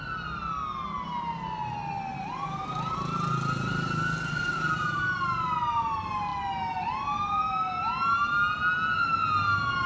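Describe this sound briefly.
Fire engine siren wailing in a repeating cycle, each wail rising quickly and falling slowly, growing louder as the truck approaches.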